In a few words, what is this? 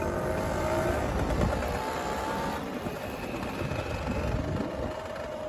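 motor scooter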